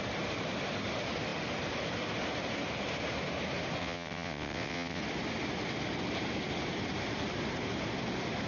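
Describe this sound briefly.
Loud, steady rush of whitewater in shallow river rapids pouring over a rocky bed.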